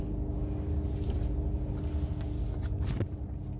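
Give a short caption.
Steady rumble and hum of a train heard inside its sleeper carriage.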